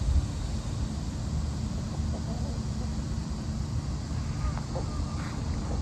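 Backyard ambience: a steady low rumble with a faint even hum, and a few faint short chirps near the end.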